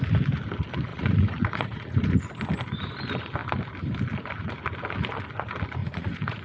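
Bicycle being ridden along a rough forest path: the tyres roll with a dense run of small irregular crackles and clicks, over uneven low rumbling bumps.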